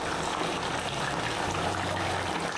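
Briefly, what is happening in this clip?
Batter-coated chicken lollipops sizzling steadily as they shallow-fry in hot groundnut oil.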